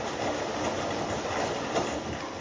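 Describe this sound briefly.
Hoover Dynamic Next washing machine drum turning in the main wash, wet laundry tumbling with light clicks and knocks.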